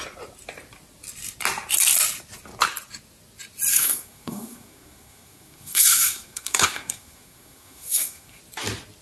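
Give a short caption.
Small plastic containers being handled and opened by hand: lids clicking and snapping open and plastic rustling, in a run of short, sharp noises with a few longer scraping ones.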